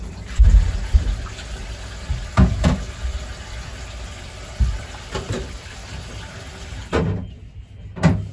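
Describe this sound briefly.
Kitchen tap running into a sink while dishes are washed by hand, with scattered knocks and clinks of crockery.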